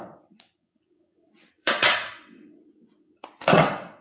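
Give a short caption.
A utensil knocking against a glass mixing bowl of whipped cream.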